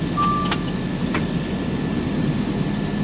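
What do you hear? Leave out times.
Volvo FH truck's diesel engine and road noise heard inside the cab while driving, a steady hum that rises and falls slightly.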